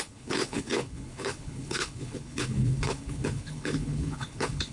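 Crunching of a crisp fried jackfruit chip, bitten and chewed close to the microphone: a dozen or so sharp crunches at an uneven pace.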